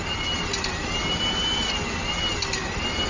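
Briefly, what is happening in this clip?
Hydraulic pump running with a high whine that dips and recovers in pitch, driving an Enerpac S3000X square-drive hydraulic torque wrench as it tightens a nut.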